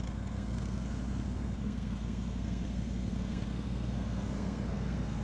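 ATV engines running steadily at low speed close by, a constant low rumble, as four-wheelers and a side-by-side drive slowly past on a dirt trail.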